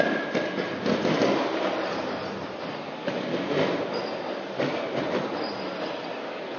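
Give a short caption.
Trial motorcycle bumping down a stone staircase.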